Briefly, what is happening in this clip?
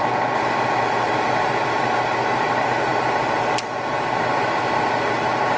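Bridgeport Series 1 milling machine's 2 hp variable-speed (2J) head running steadily.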